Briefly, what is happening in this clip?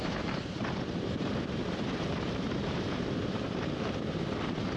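Wind noise on the microphone and a motorcycle engine running while riding at road speed. The wind is a steady, loud rush that drowns most of the engine's tone.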